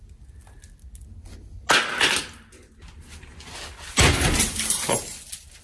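Thick laminated bulletproof glass in a door struck hard twice, about two seconds apart. Each blow gives a sharp crack followed by crunching and crackling of the glass, and the second blow's crackle runs longer as the pane is holed.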